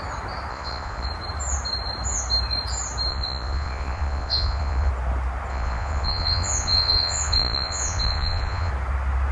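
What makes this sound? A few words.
songbird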